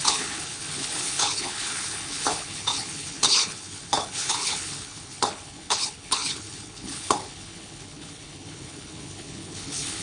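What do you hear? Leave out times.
Angled gourd and egg sizzling in a little water in an aluminium wok, while a metal spatula scrapes and knocks against the wok in spells of stirring with short pauses between.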